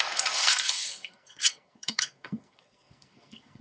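Aluminium foil crinkling as a steamed, foil-wrapped tamal is unwrapped: a dense rustle for about the first second, then a few scattered crackles.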